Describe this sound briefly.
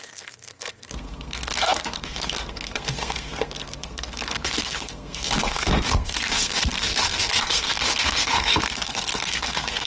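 Sandwich parchment paper crinkling and rustling in long stretches as it is folded and pressed tightly around a sandwich.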